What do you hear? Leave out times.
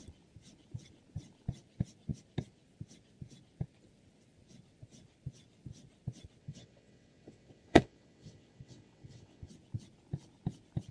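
Guided knife sharpener in use: a stream of light clicks and knocks from the stone arm and knife clamp moving.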